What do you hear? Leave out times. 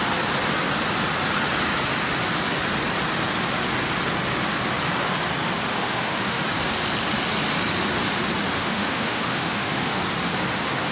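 Several Lionel O-gauge model trains running together on three-rail tinplate track: a steady whirring rattle of electric motors and metal wheels on the rails, swelling now and then as a train passes close.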